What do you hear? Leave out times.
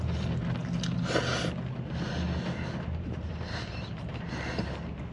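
Steady low hum inside a parked car's cabin.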